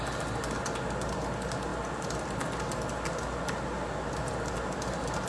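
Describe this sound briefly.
Thick tomato-and-lamb bolognese sauce bubbling in a skillet.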